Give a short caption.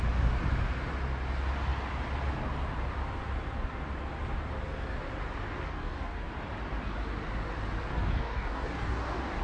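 Road traffic noise: a steady wash of passing cars with a deep rumble underneath.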